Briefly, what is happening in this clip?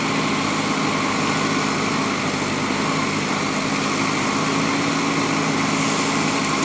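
JCB backhoe loader's diesel engine running steadily while the backhoe arm digs, its pitch stepping slightly up and down a few times. A few faint clicks come through over the engine.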